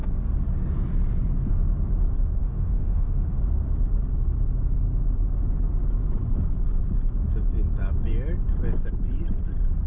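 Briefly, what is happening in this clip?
Mercedes-Benz Sprinter van's diesel engine and road noise while driving, heard from inside the cab, the engine note shifting up and down now and then with speed and gear changes.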